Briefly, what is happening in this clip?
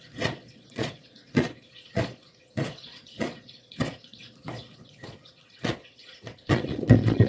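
Zucchini sticks frying in oil in a nonstick pan, sizzling steadily while a plastic spatula stirs and scrapes them.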